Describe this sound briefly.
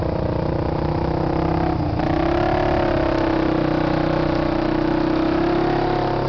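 A 2006 Yamaha Grizzly 660 ATV's single-cylinder four-stroke engine running loud under load, revving up and down over and over as it pulls through deep mud.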